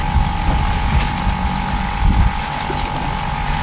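Wind rumbling on the microphone aboard a small boat on open water, with a steady high-pitched hum throughout and a low knock about two seconds in.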